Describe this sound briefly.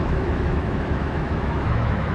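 Steady road and engine noise heard inside a vehicle's cab while driving.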